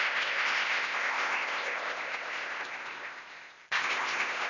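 Audience applauding, fading away about three seconds in, then breaking off abruptly; after a short gap the applause starts again at full strength.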